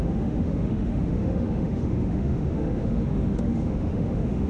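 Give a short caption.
Airbus A320 cabin noise in flight: the steady rumble and rush of engines and airflow.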